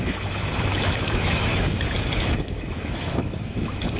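Choppy harbour water washing around a camera held at the surface, over the steady low hum of a nearby catamaran water taxi's engines.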